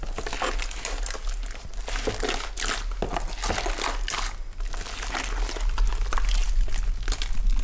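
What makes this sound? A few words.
slime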